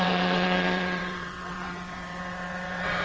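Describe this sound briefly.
Engine of a radio-controlled Mick Reeves Spitfire model running steadily at high revs on the ground.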